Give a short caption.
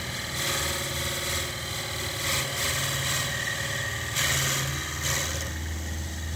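Wood lathe running while a twist drill bit, fed from the tailstock, bores into a spinning wooden pen blank: a steady high whine with a cutting hiss that comes in repeated pulses as the bit is pushed in and drawn back to clear chips.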